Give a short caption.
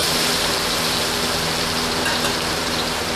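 Hot oil in a stainless steel karahi sizzling as sliced onions go in.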